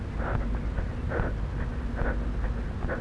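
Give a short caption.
Wind and handling rumble on a body-carried camera moving with a runner.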